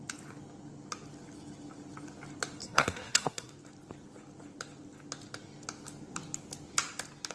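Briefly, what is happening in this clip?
Steel spoon stirring and scraping cocoa powder and milk into cake batter in a glass bowl, with irregular clinks of the spoon against the glass.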